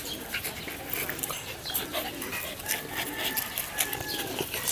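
A Siberian husky puppy and a white spitz-type dog play-fighting: dog vocalizations amid scuffling and repeated clicks.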